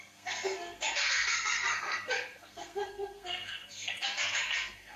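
Two bouts of laughter, quick pulsing 'ha-ha-ha' sounds, the first starting about half a second in and running nearly two seconds, the second about four seconds in.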